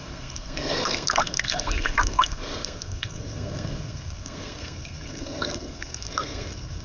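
Small splashes and drips of water, from a fishing net being handled in a shallow stream: a quick run of little splashes about half a second in, then a few scattered drips.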